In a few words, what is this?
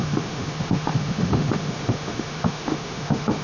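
football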